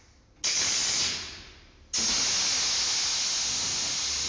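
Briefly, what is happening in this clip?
Compressed air hissing from the tape machine's pneumatic fittings in sudden blasts: two short ones, a louder one.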